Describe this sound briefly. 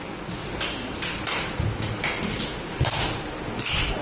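Hand claps.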